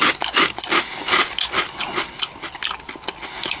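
Chewing a crunchy bacon-flavoured Frazzles corn crisp: many quick, irregular crunches, faint and close.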